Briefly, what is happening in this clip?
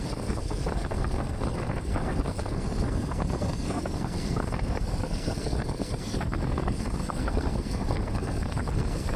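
Steady running noise of a passenger train heard through an open coach window: wheels rumbling on the track with wind rushing past.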